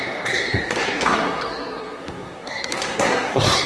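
A squash rally: a squash ball struck by rackets and hitting the court walls, heard as a handful of sharp knocks spaced irregularly. A short high squeak comes near the middle.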